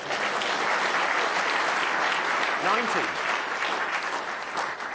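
A sharp click of snooker balls meeting, then an arena audience applauding a potted red, with one voice calling out in the middle. The clapping fades near the end.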